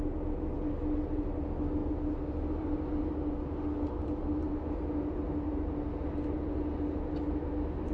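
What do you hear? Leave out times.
Passenger ferry's engines and machinery running, a loud steady drone with a constant hum in it.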